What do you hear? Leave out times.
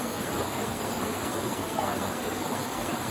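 Small rocky forest stream running steadily, water trickling and splashing over a little cascade in an even wash.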